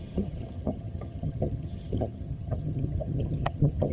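Small waves lapping and slapping against the hull of a flats skiff, with scattered light knocks and one low thump near the end.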